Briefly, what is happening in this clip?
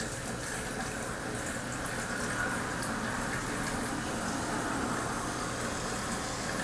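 Dark ale being poured from a bottle into a stemmed glass in one long, steady pour.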